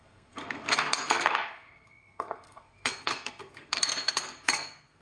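Small bottles and a metal candle wick trimmer being set down and shifted in a tray: clusters of light clinks and taps, starting about half a second in and repeating until near the end.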